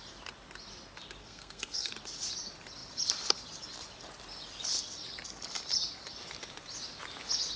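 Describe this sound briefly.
Small birds chirping repeatedly.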